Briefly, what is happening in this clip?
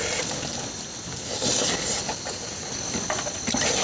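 Close-up eating sounds: a person chewing food eaten by hand, with lip smacks and many small irregular clicks.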